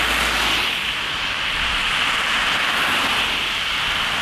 Sound effects > Vehicles
Car00058080CarMultiplePassing
Sound recording of cars driving on a road, with quick succession of multiple cars being heard one after the other. The recording was made on a rainy, winter day. The segment of the road the recording was made at was in an urban environment without crosswalks or streetlights. Recorded at Tampere, Hervanta. The recording was done using the Rode VideoMic.